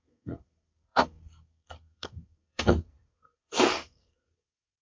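A run of clicks and knocks from handling the air tank's fill fitting and the air rifle. About four seconds in comes a half-second burst of rushing, hiss-like noise.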